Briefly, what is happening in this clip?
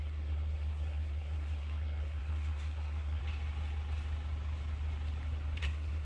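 Chevrolet Captiva FL's common-rail turbodiesel engine idling with a steady low drone.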